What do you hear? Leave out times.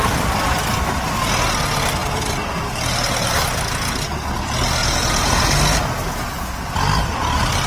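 Engines of two farm tractors with front dozer blades working under load as they push earth and a tree, the engine pitch rising and falling as the load changes.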